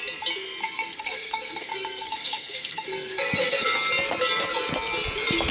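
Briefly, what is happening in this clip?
Cowbells on grazing alpine cattle clanking irregularly, several bells of different pitch ringing over one another.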